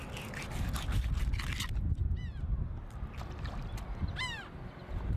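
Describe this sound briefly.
Wind buffeting the microphone, a low rumble that rises and falls. Over it, a bird gives short calls that fall in pitch.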